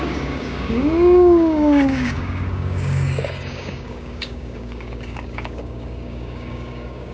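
A single drawn-out voice-like call, rising then falling in pitch, starts about a second in and lasts a little over a second, over a low steady hum. A few light clicks follow as the metal watch and its box are handled.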